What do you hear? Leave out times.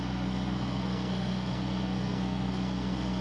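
Kubota M6060 tractor's diesel engine running steadily at working speed, heard close from on board the tractor.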